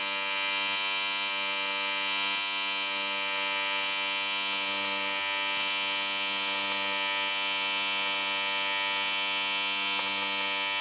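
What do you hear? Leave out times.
TIG welding arc buzzing steadily while a middle pass is run across a wide gap.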